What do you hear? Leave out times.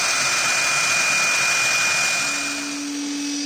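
Avid CNC router spindle running with a high whine as its V-bit carves an end-grain wood board.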